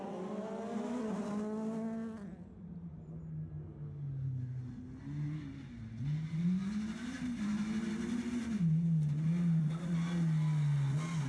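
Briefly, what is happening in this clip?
Rally car engines driven hard, among them a Ford Fiesta WRC and a Honda Civic Type R, one car after another: revs climb through each gear and drop sharply at every shift and corner entry.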